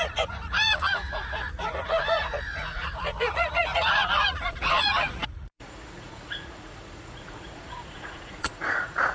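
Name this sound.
duck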